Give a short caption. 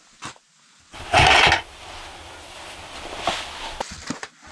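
Handling noises: glass canning jars clinking in a wire basket as it is set down on the floor, with knocks and footsteps.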